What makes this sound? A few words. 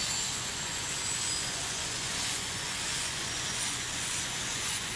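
helicopter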